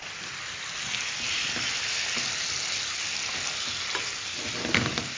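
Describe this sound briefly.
Marinated chicken pieces frying in oil and marinade in a non-stick frying pan: a steady sizzle.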